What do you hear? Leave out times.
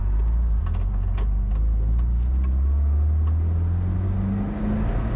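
Turbocharged 22R-E four-cylinder of a 1993 Toyota pickup heard from inside the cab, running on new injectors at 8 psi of boost.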